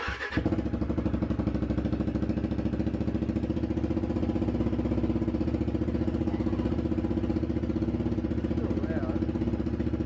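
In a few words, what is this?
motorcycle engine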